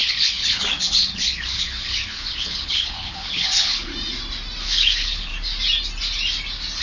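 Many small caged birds chirping and chattering at once, short high calls overlapping without a pause.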